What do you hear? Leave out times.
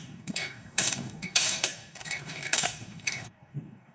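Steel clinking and scraping as boiled corn kernels are tipped from a steel plate into a stainless-steel mixer-grinder jar.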